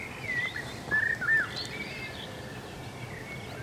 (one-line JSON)
{"title": "Mooste lake, Põlvamaa", "date": "2011-05-08 04:00:00", "description": "Dawn chorus, early May, south Estonia, Sony M10", "latitude": "58.16", "longitude": "27.18", "altitude": "38", "timezone": "Europe/Tallinn"}